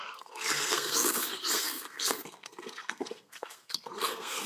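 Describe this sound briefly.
Close-miked eating of spicy jjamppong noodle soup: wet slurping and chewing in irregular bursts, with a few short pauses.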